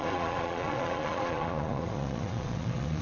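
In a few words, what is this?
train horn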